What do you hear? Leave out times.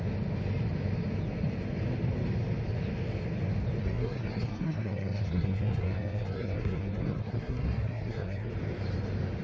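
Wind buffeting the microphone.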